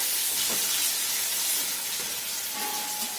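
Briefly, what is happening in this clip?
Diced potatoes sizzling as they brown in hot mustard oil in a kadai.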